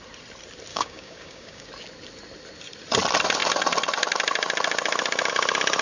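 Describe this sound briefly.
Stuart Turner S50 single-cylinder horizontal model steam engine being started on steam: short, irregular puffs and clicks while the flywheel is turned by hand.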